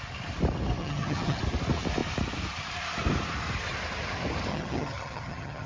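Audi A6 2.8 Quattro wagon driving through deep mud, its V6 petrol engine working under load while the tyres spin and churn wet mud and water. Wind buffets the microphone.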